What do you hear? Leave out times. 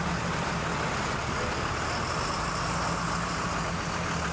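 Diesel engines of fire trucks and an ambulance running as they roll slowly past at close range, with a steady hiss over the engine noise.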